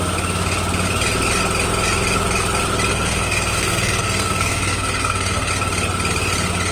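Engine-driven dredge pump running steadily at constant speed, with a steady high whine over the engine note.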